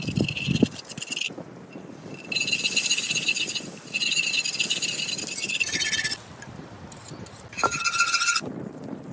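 Wire whisk scraping and ringing against a cast-iron pan, whisking a thin sauce in three bursts of rapid strokes with short pauses between them.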